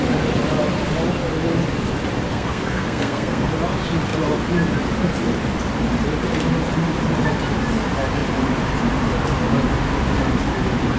Goppenstein, Umsteigen in Alpenbus in Richtung Lötschental
Umsteigen ins Lötschental, das Tal im sonnigen Wallis und mit dem besonderen Dialekt, wie Nebel alias Geifetsch, tönt schon nach Nebel nicht?
Ferden, Schweiz, 8 July 2011